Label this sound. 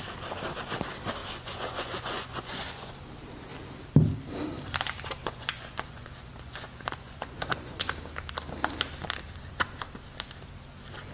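wiping and handling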